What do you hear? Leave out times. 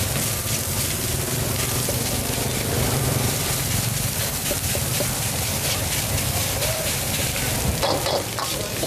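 Fried rice sizzling in a steel wok as a metal ladle stirs and scrapes it, over a steady low rumble.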